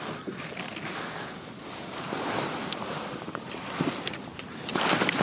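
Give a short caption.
Small waves lapping against a kayak hull, with light wind on the microphone and scattered small clicks and knocks from handling the rod and reel.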